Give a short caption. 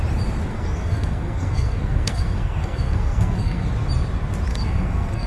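Outdoor ambience of birds chirping: many short, high, rising chirps repeat throughout over a steady low rumble.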